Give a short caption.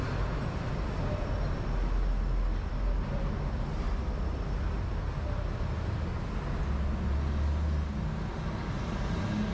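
Steady low rumble of city traffic, an even background noise with no single event standing out.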